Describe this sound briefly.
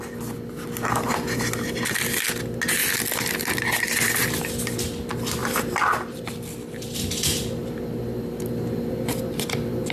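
Handling of a plastic Mini Brands capsule.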